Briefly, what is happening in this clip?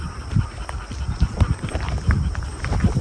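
Retriever panting, with gusty wind buffeting the microphone.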